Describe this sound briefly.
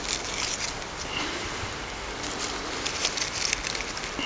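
A hand rustling through dry fallen oak leaves and grass on the forest floor, giving soft, scattered crackles.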